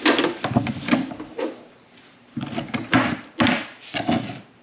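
Handling noise: a run of knocks, clunks and rattles as objects are moved and set down, in two bursts with a short lull between, including two sharp clicks about three and three and a half seconds in.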